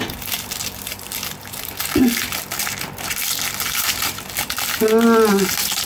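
Plastic wrapper of a tamarind candy crinkling as it is twisted and pulled open by hand, with a short hummed "mm" about five seconds in.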